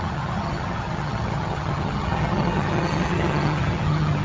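Insects chirping in an even rhythm, about three high chirps a second, over a faint steady low hum.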